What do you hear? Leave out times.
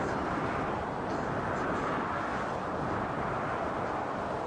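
Loud, steady outdoor background noise with indistinct voices mixed in.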